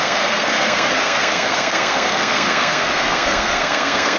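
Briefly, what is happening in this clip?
Shallow river running over a rocky bed, a steady rushing sound of flowing water.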